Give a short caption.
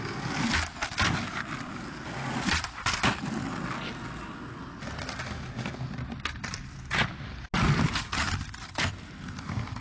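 Skateboard wheels rolling over concrete paving slabs.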